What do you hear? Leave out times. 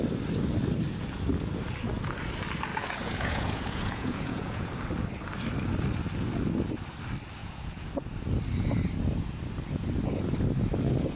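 Wind buffeting an outdoor handheld microphone: a low rumble that swells and eases in gusts.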